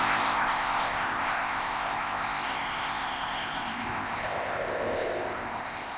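Audience applauding: a dense, steady clatter of many hands that starts to fade near the end.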